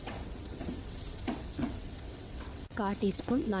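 Sliced onions and whole spices frying in oil in a granite-coated pan, a steady sizzle with a few light ticks. A voice speaks briefly near the end.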